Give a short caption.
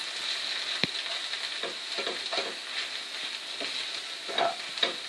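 Mashed potato and fried onions sizzling in oil in a nonstick frying pan while a wooden spoon stirs and breaks them up. A steady hiss runs under it, with light scattered knocks of the spoon against the pan.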